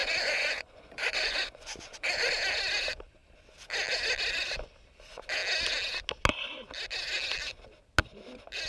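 Baitcasting reel cranked in short repeated bursts, a whirring retrieve that starts and stops about every second and a half as a topwater lure is worked, with two sharp clicks in the second half.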